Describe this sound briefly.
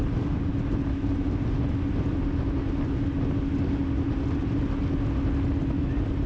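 Speedboat engine running steadily at speed, a constant drone, over the rushing of wind and wake spray.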